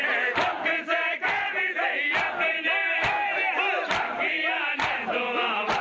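A group of men chanting a noha (mourning lament) together, with matam: open hands slapping bare chests in an even beat, a little under once a second.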